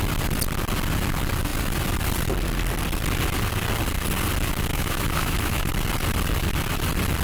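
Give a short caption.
Loud, steady rumbling and hissing noise from a faulty microphone, heaviest in the low end.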